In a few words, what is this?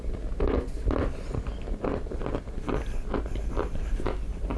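chewing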